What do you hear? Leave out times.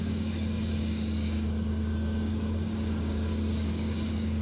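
Caterpillar 320C excavator's diesel engine running steadily as the arm and bucket dig, a constant low drone.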